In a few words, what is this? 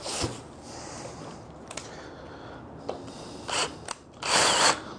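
wood shavings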